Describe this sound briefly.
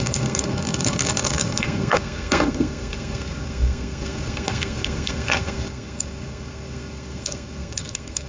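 Plastic squeeze bottles of puffy paint being handled, with small sharp clicks and ticks as the caps are worked.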